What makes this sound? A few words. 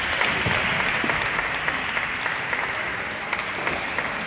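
applause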